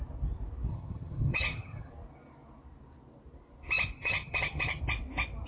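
Red squirrel giving harsh, scratchy calls: one call about a second in, then a quick run of about seven, three or four a second, from about three and a half seconds in, over a low rumble.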